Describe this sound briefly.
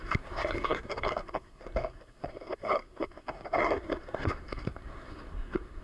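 Clothing and gear rubbing and knocking against a body-mounted action camera and its microphone.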